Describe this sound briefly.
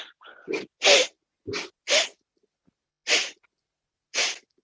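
Kapalabhati breathing.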